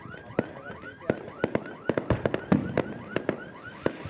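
Aerial fireworks bursting overhead in a rapid, uneven run of bangs and cracks, thickest about halfway through. Under them a repeating rising-and-falling warble, about four chirps a second, runs until about halfway and then stops.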